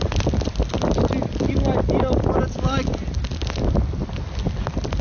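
Strong cyclone wind buffeting the microphone in a gusty, uneven low rumble, with heavy rain falling.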